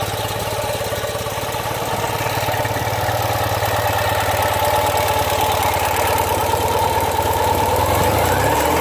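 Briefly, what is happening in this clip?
Ural Sportsman's air-cooled flat-twin engine idling steadily.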